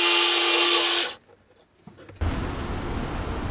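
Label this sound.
miter saw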